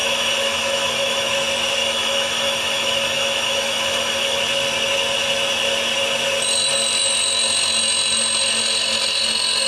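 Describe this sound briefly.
Home-built tool grinder with a 100 mm diamond cup wheel, running steadily with a motor hum while a countersink's cutting edges are sharpened on the wheel. A higher grinding hiss comes and goes in long stretches.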